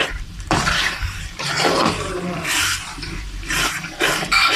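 Onion and spice paste sizzling in a steel karahi while a metal spoon stirs and scrapes through it, the sizzle swelling and fading with the strokes and a few sharp clicks of spoon on pan. The masala is being fried down before the chicken is added.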